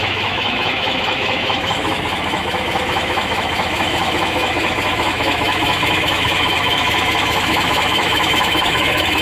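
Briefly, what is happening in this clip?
Eicher tractor's diesel engine running steadily as it pulls a two-bottom mouldboard plough through dirt.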